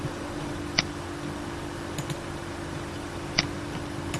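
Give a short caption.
Computer mouse clicks.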